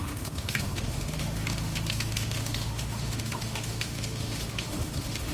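Crackling, rustling handling noise with many small sharp clicks as a rubber strap and leather pouch are worked by hand, over a low steady hum.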